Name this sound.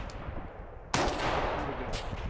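rifle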